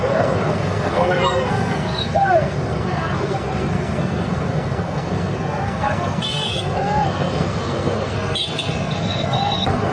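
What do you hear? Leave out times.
Road traffic with people's voices and shouting: a vehicle engine running close by.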